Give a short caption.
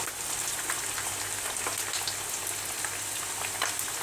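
Chicken wings deep-frying in hot palm oil, a steady crackling sizzle with many small pops. The oil is on heat set just below high.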